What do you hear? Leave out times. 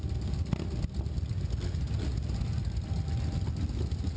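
Several cruiser motorcycles idling together in a steady low rumble.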